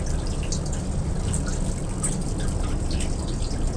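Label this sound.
ambience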